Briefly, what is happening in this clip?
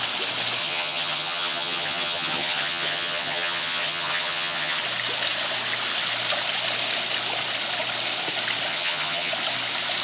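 Several thin streams of water splashing down a rock waterfall into a pool: a steady, even rush with a low hum underneath.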